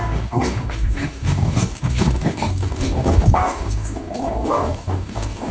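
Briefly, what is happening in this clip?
A small dog barking again and again in short, separate barks.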